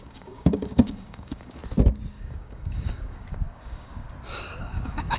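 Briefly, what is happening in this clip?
Handling noise of a quadcopter's onboard camera carried by hand down a ladder.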